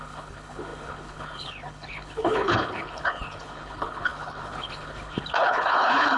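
Farmyard sounds: small birds chirping, with a chicken's louder, falling squawk about two and a half seconds in, then a sudden rush of noise near the end.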